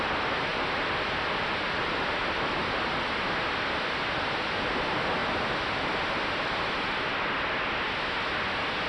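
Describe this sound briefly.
Steady rushing wind noise over the onboard camera of an RC plane in flight, with a faint steady whine from the electric motor and propeller underneath.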